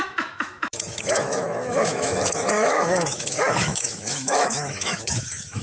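Golden retriever puppy yipping at play, a quick series of short high barks about five a second, stopping about a second in. After that comes a noisier stretch with scattered dog barks and whines.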